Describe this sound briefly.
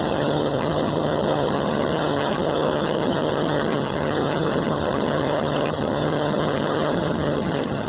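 Ocean surf breaking on a reef and washing over a rocky shoreline shelf: a steady rushing of water that swells and eases slowly.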